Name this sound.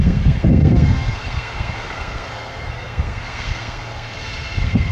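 wind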